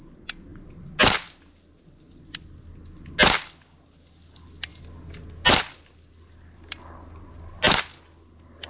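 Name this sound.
pistol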